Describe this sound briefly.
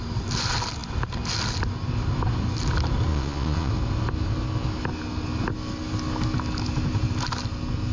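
Jet ski engine running under way at speed.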